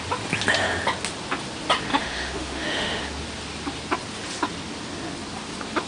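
Chickens clucking in short, scattered calls.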